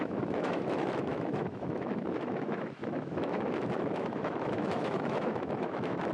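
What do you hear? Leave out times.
Steady roar of a large waterfall, with gusts of wind buffeting the microphone.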